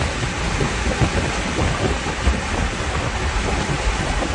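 Heavy wind rush buffeting the microphone and road noise in an open-top convertible at speed, over the 2006 Jaguar XKR's supercharged V8 pulling hard.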